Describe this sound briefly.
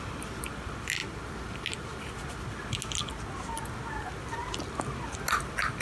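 Chihuahua puppy chewing and biting on a yarn pom-pom toy.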